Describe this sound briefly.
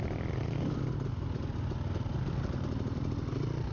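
Dirt bike engine running close to the microphone, its revs rising and falling repeatedly as it is ridden along a rough trail.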